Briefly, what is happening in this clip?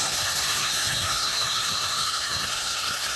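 Paper flat-twin compressed-air engine running on air from a balloon.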